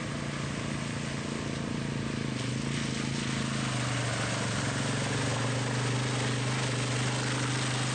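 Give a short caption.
ATV (quad bike) engine running as it drives along a muddy track, growing steadily louder as it approaches.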